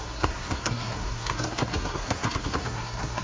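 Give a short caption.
Computer keyboard typing.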